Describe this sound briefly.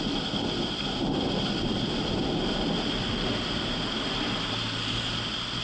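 Thunder rumbling.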